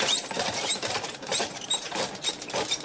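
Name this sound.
clicks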